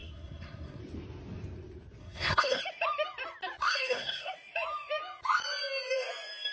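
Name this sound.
scream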